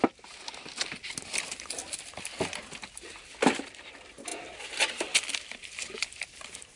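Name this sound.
dog eating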